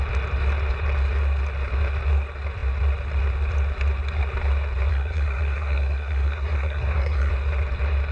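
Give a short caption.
Wind buffeting the microphone of a camera on a moving bicycle: a loud, steady low rumble.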